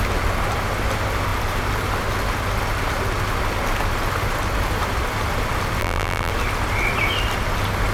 Van Wesenbekestraat, Antwerpen, Belgium - Rain and thunder
Recording of a summer thunderstorm in Antwerp.
MixPre6 II with mikroUši Pro.
Vlaanderen, België / Belgique / Belgien, 4 June 2021, ~16:00